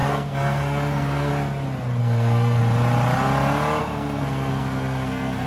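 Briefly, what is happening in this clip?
Engine of a built Toyota pickup rock crawler revving hard under load as it climbs a steep rock ledge.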